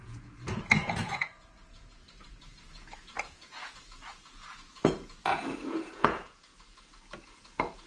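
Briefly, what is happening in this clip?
Kitchen clatter of dishes and utensils being handled.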